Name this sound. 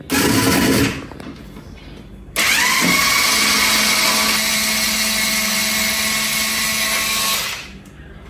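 power screwdriver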